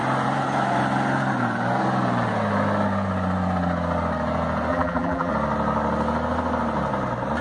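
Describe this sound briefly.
A heavy truck's engine running hard at a steady pitch as its chained wheels spin in snow.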